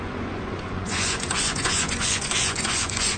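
A handheld spray bottle spraying water onto a plastic body panel: a hissing burst of about two seconds that starts partway in and stops just before the end.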